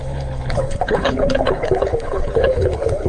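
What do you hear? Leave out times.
Underwater ambience picked up by a diving camera.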